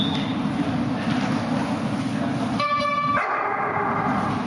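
A dog barks briefly about three seconds in, with a short high-pitched call just before the bark, over a steady low rumble.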